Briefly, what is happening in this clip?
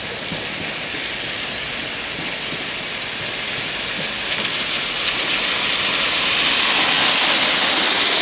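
Steady hiss of rain, with two road vehicles passing on the wet road.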